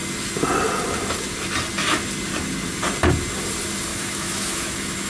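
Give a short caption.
Semolina flatbreads sizzling steadily in a non-stick frying pan while being turned over with a plastic spatula.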